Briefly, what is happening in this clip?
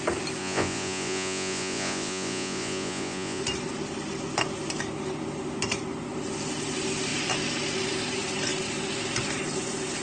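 Chicken, mushrooms and onions sizzling in a hot steel wok as they are stir-fried, the metal spatula scraping and clicking against the pan many times, over a steady low hum.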